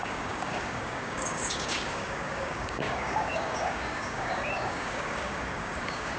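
Outdoor background hiss with a few faint, short bird chirps and one sharp tap about two and a half seconds in.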